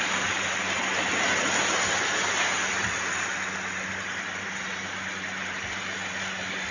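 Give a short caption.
Steady rushing of sea water and wind, with a low steady hum underneath.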